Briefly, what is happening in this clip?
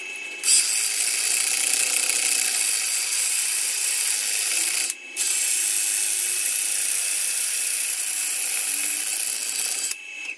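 Handheld cordless power sander with a hook-and-loop disc running against a eucalyptus burl bowl spinning on a wood lathe.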